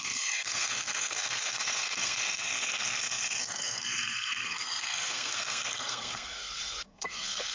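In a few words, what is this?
arc welder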